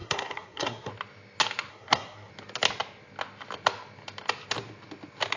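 Plastic food containers and lids knocking and clicking against each other and the refrigerator shelf as they are moved, a run of irregular sharp clicks.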